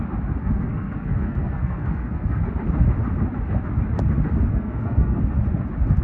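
Steam-hauled passenger train running along the line, heard from a carriage window: a steady rumble of the coaches' wheels on the rails.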